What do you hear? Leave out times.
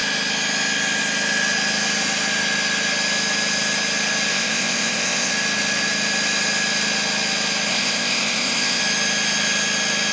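Corded electric drill running steadily as it bores down into road asphalt, a constant motor whine that holds the same pitch throughout.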